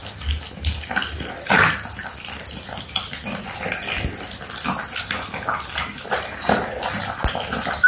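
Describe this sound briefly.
Appenzeller Sennenhund puppies lapping milk from bowls: many soft, quick wet clicks of tongues in liquid.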